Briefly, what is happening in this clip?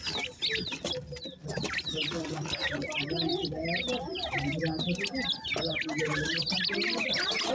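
Young dakhni teetar (grey francolin) chicks calling almost without a break: a busy stream of short high chirps mixed with lower clucking notes.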